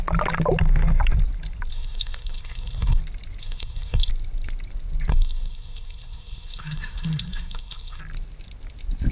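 An action camera going under the water with a splash. What follows is muffled underwater sound heard through its waterproof housing: a steady low rumble with a few sharp knocks.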